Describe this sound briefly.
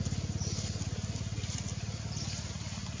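Small engine idling steadily, a fast, even low throb.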